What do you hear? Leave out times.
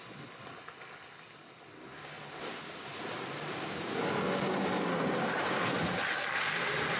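New-generation Land Rover Defender wading through a muddy puddle.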